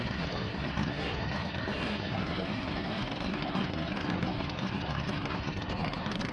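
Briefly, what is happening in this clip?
An engine running steadily for the first part.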